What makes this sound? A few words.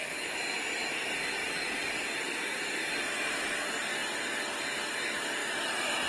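vacuum cleaner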